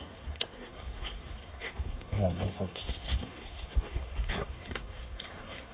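Rustling and crackling of leafy branches and footsteps as people and dogs move through dense brush, with a brief voice a little over two seconds in.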